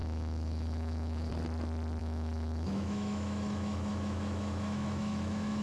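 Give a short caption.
Electric RC helicopter (Align T-Rex 500) motor, drivetrain and rotor heard up close from the onboard camera: a loud, steady drone with a whine.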